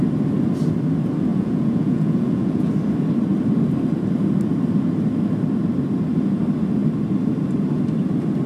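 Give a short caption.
Steady low roar of a jet airliner's cabin on its descent to land: engines and airflow heard from a window seat over the wing.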